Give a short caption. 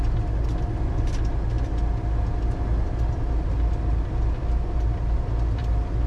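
Steady road and engine rumble of a vehicle cruising at freeway speed, heard from inside the cabin: a deep, even drone with a faint steady tone above it.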